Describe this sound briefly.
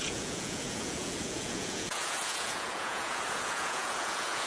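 Ocean surf washing over the beach, a steady rush of noise.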